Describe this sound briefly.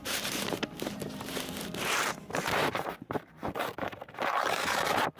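Paper rustling and crinkling, with small knocks as things are moved about on a tabletop.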